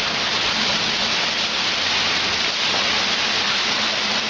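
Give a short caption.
Heavy rain pouring steadily onto flood water pooled over a driveway, a dense even hiss.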